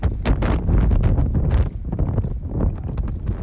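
Irregular scraping and knocking of a small hand tool digging into wet mud, over a strong low rumble.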